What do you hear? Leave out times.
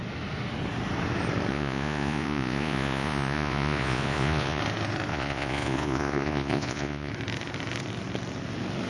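A procession of heavy touring and cruiser motorcycles riding past, their engines rumbling steadily as one bike follows another.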